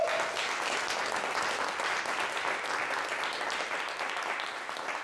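Small audience applauding, a dense patter of hand claps, with a brief rising whoop right at the start.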